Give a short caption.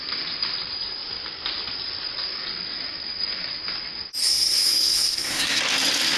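Dominoes toppling in a long chain, a fast, steady patter of small clicks.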